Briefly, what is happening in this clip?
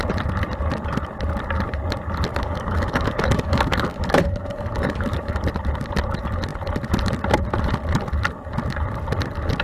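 Mountain bike riding fast down a dirt forest trail, heard from a camera mounted on the bike or rider.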